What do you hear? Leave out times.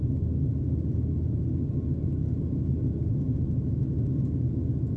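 Steady low rumble of engine and airflow noise heard inside the cabin of a Boeing 737-900 in flight just after takeoff, from its CFM56-7B turbofans and the air rushing past the fuselage.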